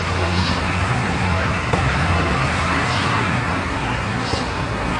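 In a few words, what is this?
outdoor ambience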